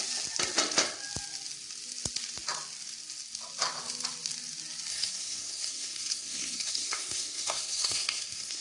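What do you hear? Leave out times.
Sliced onions and garlic sizzling in a large aluminium wok, with a wooden spatula scraping and knocking against the pan as they are stirred.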